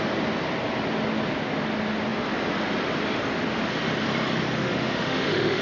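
Street traffic at an intersection: scooters and cars passing, a steady loud rush of road noise, swelling slightly as a scooter passes close near the end.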